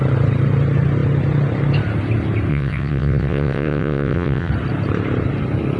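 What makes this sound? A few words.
vehicle engine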